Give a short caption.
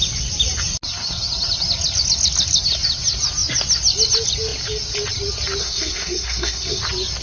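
Outdoor ambience with birds calling. A steady high drone and light, regular clicks fill the first part.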